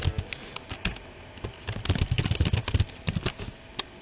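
Typing on a computer keyboard: an irregular run of quick key clicks, densest about two to three seconds in.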